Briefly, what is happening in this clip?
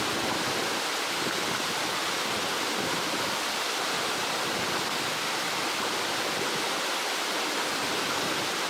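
Small waterfall cascading over rocks into a shallow pool, a steady rush of splashing water.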